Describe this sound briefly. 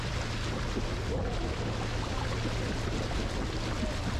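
Motorboat engine running with a steady low hum, under heavy wind buffeting on the microphone and water rushing past the hull as the boat moves.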